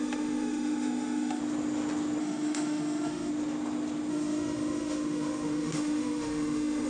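Steady electrical hum from an industrial washing machine's control cabinet, which holds an inverter drive and contactors. Two sharp clicks come about three seconds apart as a screwdriver works the terminal screws.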